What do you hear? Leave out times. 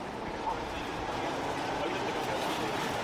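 City street ambience: steady road traffic, with snatches of passersby's voices in the background.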